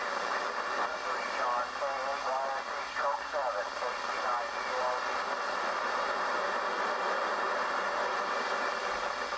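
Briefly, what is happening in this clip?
Kenwood TR-7950 2 m FM transceiver receiving the AO-85 (Fox-1A) cubesat's FM repeater downlink on 145.980 MHz: a steady loud rush of FM noise.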